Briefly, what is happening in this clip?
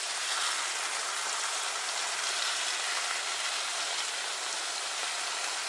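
Boiled spinach and green beans sizzling steadily in hot oil in a frying pan, stirred with a wooden spatula, as the water from the boiled greens cooks off.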